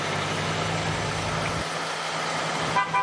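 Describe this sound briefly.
Big-rig semi trucks' diesel engines rumbling as they roll slowly past.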